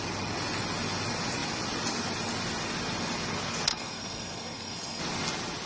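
Steady hiss-like noise that fades in and out, with one sharp click about three and a half seconds in.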